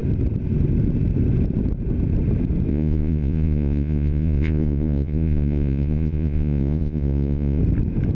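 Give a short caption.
Harley-Davidson Sportster Iron 883's air-cooled V-twin engine running steadily at cruising speed, mixed with wind noise on the microphone.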